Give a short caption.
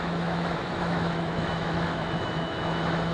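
A model plane's motor and propeller run steadily with a high whine over the rush of passing air, heard from the onboard camera.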